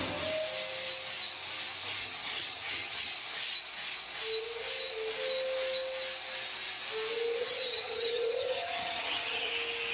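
Electric angle grinder grinding wood: a steady high whine over a hiss, wavering in pitch as the disc is pressed into the wood, then falling in pitch near the end as it winds down.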